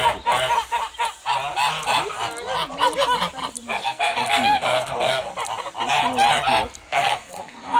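A flock of domestic geese honking, many short calls overlapping one another without a break.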